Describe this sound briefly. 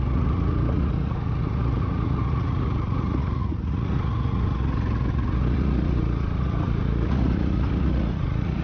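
Motorcycle engine running steadily while riding, with a rushing noise over the engine note.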